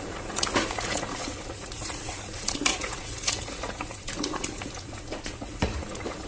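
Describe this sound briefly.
A large pot of sopas, macaroni soup in chicken broth, at a rolling boil: steady bubbling and popping, with a few light knocks.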